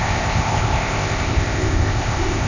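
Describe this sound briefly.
A heavy engine idling steadily, with a low rumble and a faint steady whine over it.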